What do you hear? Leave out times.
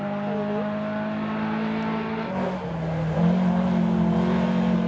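Historic rally car engine under hard acceleration.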